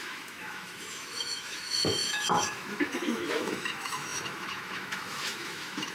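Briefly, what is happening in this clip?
Bisque-fired ceramic bowls clinking and knocking against each other and the table as they are handled and set down.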